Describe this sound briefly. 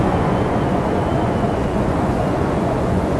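Steady wind blowing, with a faint wavering whistle that drifts in pitch.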